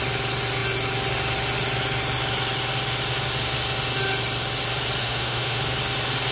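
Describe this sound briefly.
CNC router spindle running a 1/8-inch end mill through 1/8-inch 6061 aluminum, rest-machining small internal corner radii.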